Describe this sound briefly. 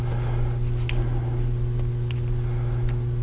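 A few scattered, sharp little clicks of a small hex key working against a tightly set hex screw in a Byrna Boost adapter, while the screw is being forced loose. Under them runs a steady low hum.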